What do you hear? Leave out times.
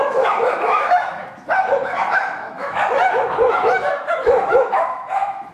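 A large group of dogs barking together, many overlapping barks.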